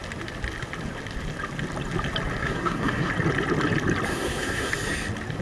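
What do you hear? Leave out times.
Underwater scuba breathing through a regulator, picked up by the camera in its housing.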